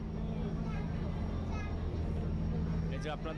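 Steady low drone of a river passenger launch's engine, heard from its lower deck, with passengers' voices faint over it; a man starts talking near the end.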